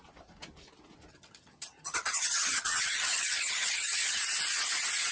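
McCulloch Deluxe steam cleaner jetting steam: a loud, steady hiss that starts about two seconds in and cuts off suddenly near the end. Before it, only faint handling noises.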